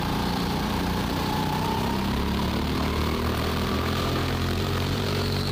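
Go-kart engine running steadily close to the microphone while the kart is driven around the track, its pitch shifting only slightly.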